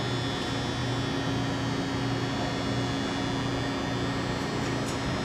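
Steady low hum with a faint even hiss: the room tone of a large industrial hangar's running equipment.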